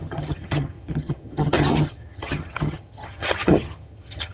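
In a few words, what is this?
cricket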